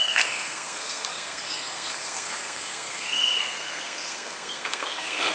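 Birds calling over a steady outdoor hiss: a short call near the start and a longer one a little past the middle, with a few faint chirps between. Footsteps begin near the end.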